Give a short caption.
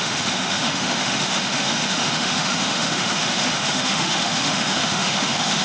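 Small walk-behind mung bean harvester (mini combine) running steadily as it works through the crop, its engine and machinery growing louder as it comes closer.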